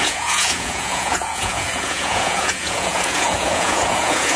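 Electric hand blender running steadily in a bowl, puréeing boiled taro leaves and green chillies into a thick paste.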